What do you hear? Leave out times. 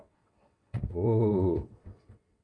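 Hard plastic clicks and clunks from handling the Hoover SteamVac Widepath's dirty-water recovery tank.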